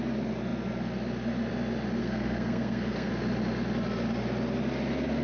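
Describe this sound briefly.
A TYM T474 tractor's diesel engine running steadily, its note changing a few times as engine speed or load shifts.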